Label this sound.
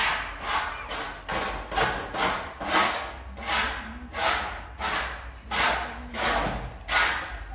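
rasping strokes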